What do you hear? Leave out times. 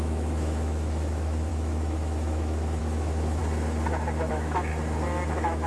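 Piston engine and propeller of a single-engine high-wing light aircraft at takeoff power, a loud steady drone heard inside the cabin through the takeoff roll and lift-off.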